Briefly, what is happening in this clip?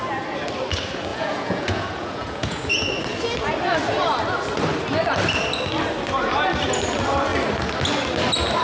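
A futsal ball being kicked and bouncing on a wooden sports-hall floor in sharp knocks, with short shoe squeaks and players and spectators shouting, all echoing in the hall.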